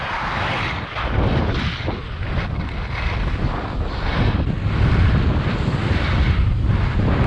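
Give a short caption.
Wind rumbling on a GoPro's microphone during a ski run.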